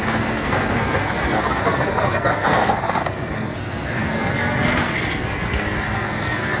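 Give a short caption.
Snowmobile engine running under way while riding. Its pitch steps up and down with the throttle over a steady rushing ride noise.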